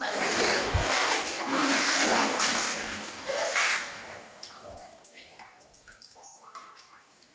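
Water sloshing and splashing in a flooded mine level as someone moves through it, in a run of surges about a second apart that quieten about halfway through, then one more surge near the end.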